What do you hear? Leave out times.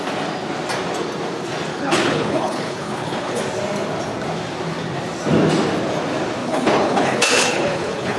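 Busy gym room sound: indistinct voices throughout, with a few sharp metallic clinks of weights being set down or knocked together.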